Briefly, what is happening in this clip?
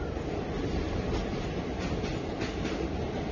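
Passenger train running through a tunnel, heard from the side of a moving coach: a steady rumble of wheels on the rails.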